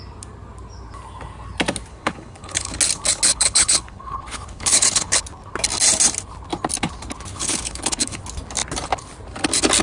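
Socket ratchet with an extension clicking in quick bursts as bolts are tightened into a scooter's plastic floorboard. The clicking starts about one and a half seconds in and stops near the end, with faint bird chirps before it starts.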